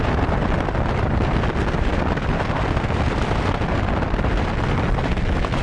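Steady wind noise on the microphone, a loud, even rushing with no pitched lines or separate knocks.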